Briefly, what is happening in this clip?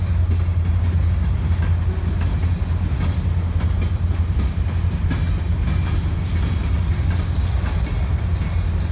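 Freight train's covered hopper cars rolling past, a steady low rumble with the wheels clicking over rail joints.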